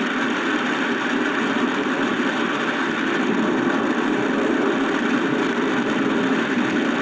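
Steady, loud rush of straight-line wind and heavy rain, as picked up by a security camera's microphone and played back; it cuts off abruptly at the end.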